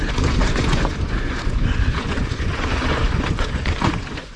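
Mountain bike rolling fast down a dirt singletrack: wind buffeting the microphone over the rumble and rattle of tyres and frame on the trail, with short knocks from roots and rocks.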